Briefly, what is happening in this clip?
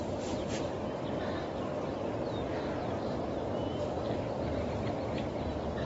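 Steady outdoor background noise with faint, brief rustles of dry hay as a cat shifts in a hay pile, and a few faint high chirps.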